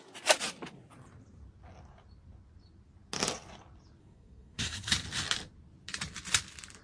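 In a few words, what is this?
beads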